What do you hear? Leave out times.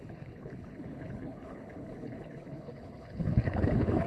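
Scuba diver breathing through a regulator underwater.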